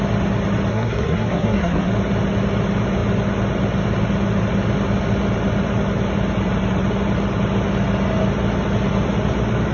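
Heavy-duty wrecker's diesel engine running steadily at a constant speed, powering the winch that is pulling on its cable.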